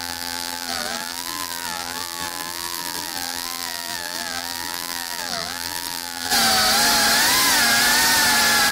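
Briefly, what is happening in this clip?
GEPRC Cinelog 35 cinewhoop FPV drone's brushless motors and ducted 3.5-inch propellers whining loud, the pitch wavering up and down with the throttle, with air rushing over the onboard camera.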